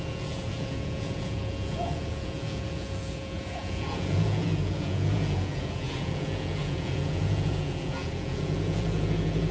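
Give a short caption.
A motor vehicle's engine running.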